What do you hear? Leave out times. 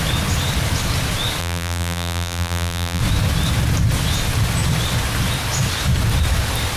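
Steady rain with low thunder rumbling and swelling several times, and crickets chirping in short, quickly repeated pulses.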